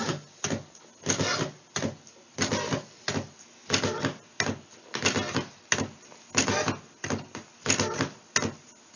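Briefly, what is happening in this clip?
A cut-up vinyl record playing on a turntable.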